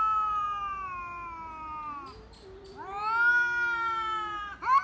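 Two domestic cats in a face-off caterwauling: long drawn-out yowls of about two seconds each that sag in pitch at the end, over a lower moaning growl, with a short sharp yowl near the end. It is the sound of a territorial standoff.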